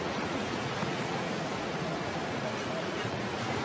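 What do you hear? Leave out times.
Steady rushing of the Ganga river in heavy flood, fast muddy floodwater surging past.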